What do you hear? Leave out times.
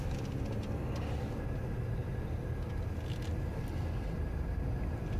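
Dodge Grand Caravan minivan driving slowly, heard from inside the cabin.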